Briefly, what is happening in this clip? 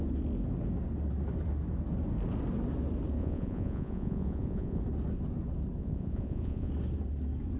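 Wind rushing over the microphone and a steel roller coaster train rumbling along its track: a steady, loud rush, heaviest in the low end.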